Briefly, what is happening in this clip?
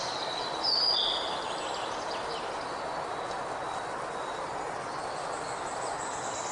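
Outdoor nature ambience.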